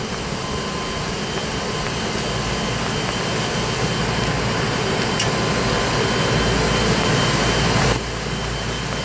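ATR 72-200's turboprop engines and propellers running during taxi, heard inside the cabin as a steady drone that slowly grows louder, then drops suddenly about eight seconds in. A single sharp click a little before that.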